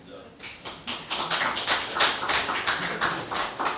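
Audience applauding: a dense patter of many hands clapping that starts about half a second in and tails off near the end.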